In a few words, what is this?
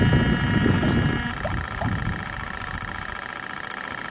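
wind noise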